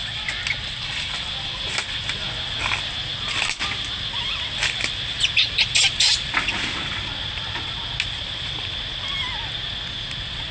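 Dry leaf litter crackling and rustling in short bursts as a macaque mother shifts and handles her newborn on the forest floor, with a quick run of crackles about halfway through. A steady high hum runs underneath.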